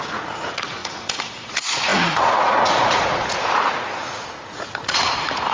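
Hockey skates scraping and gliding on rink ice, with sharp knocks of stick and puck ringing through the arena. The loudest sound is a hard scrape about two seconds in that fades over a couple of seconds, and a few more quick knocks come near the end as a shot is wound up.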